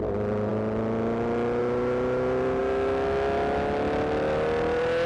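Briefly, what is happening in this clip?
A sport motorcycle's engine running at speed, with wind rushing over the microphone.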